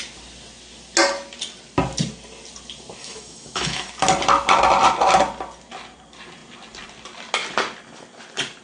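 Eating at the table: scattered sharp clinks and taps of tableware and utensils, the loudest about a second in, with a longer stretch of denser handling and eating noise about three and a half to five and a half seconds in.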